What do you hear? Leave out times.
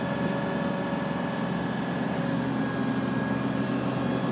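Mobile crane's diesel engine running steadily while it works the hoist.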